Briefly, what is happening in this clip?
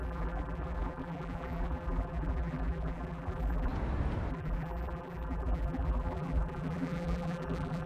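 Steady low rumble of road traffic, a city street ambience.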